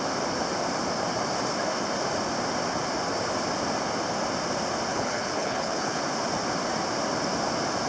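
Steady, even rushing of ocean surf washing on a beach, with no change in level.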